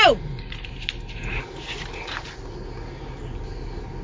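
The tail of a shouted "go!", then quiet car-cabin background with a single short click about a second in.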